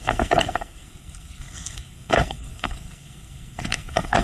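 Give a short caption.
Eggplants being set into a plastic basket.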